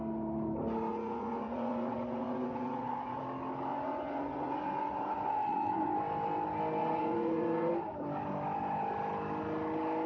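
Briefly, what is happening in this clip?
Race car engine at full throttle, heard from inside the cockpit. The note climbs through the gears.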